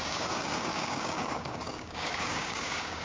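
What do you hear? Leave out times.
Skis carving turns on hard-packed snow.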